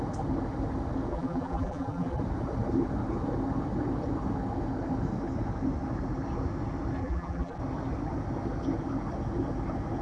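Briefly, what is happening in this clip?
Steady cabin noise of a Boeing 767 airliner in flight: the even drone of its jet engines and rushing air.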